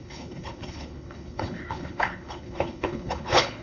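Carving knife cutting down along the breastbone of a roasted turkey breast: faint scraping with soft clicks, a few sharper ones in the second half.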